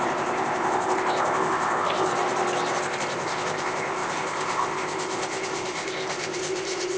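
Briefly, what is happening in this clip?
Colored pencil rubbing steadily on paper as an area is shaded in.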